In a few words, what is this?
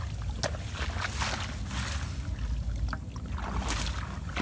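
footsteps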